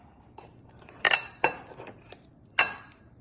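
Metal knife and fork clinking and scraping against a ceramic bowl while cutting food, with three sharp clinks: two close together about a second in and another about two and a half seconds in.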